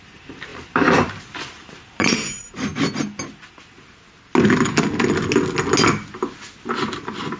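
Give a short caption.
Steel parts clinking and knocking as they are handled and set down on a wooden workbench: irregular sharp metal knocks.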